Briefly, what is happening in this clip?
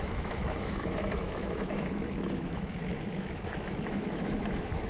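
Mountain bike rolling over dirt singletrack, recorded from a handlebar-mounted camera: a continuous rough rush of tyre noise and wind on the microphone.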